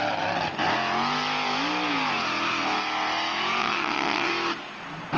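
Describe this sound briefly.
Mud-racing vehicle's engine revving hard, its pitch rising and falling again and again.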